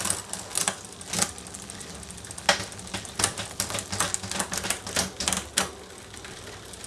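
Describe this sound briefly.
Bicycle drivetrain turning in a repair stand, its chain just dripped with ceramic chain lube.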